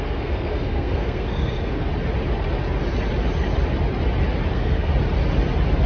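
Low rumble of an approaching train, led by an EMD SW900 diesel switcher, growing steadily louder.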